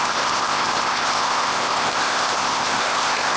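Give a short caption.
Model railway train running along its track, heard from a camera riding on the train: a steady rolling noise of wheels on the rails.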